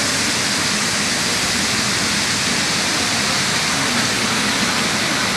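Steady, even hiss of busy train-station ambience, with a faint murmur of distant voices under it.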